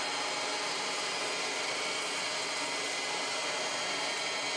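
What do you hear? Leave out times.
CNC lathe running steadily, its spindle whining as it turns and cuts an aluminium part under flood coolant spray.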